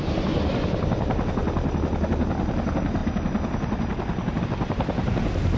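A steady, rapidly fluttering mechanical drone that swells near the end.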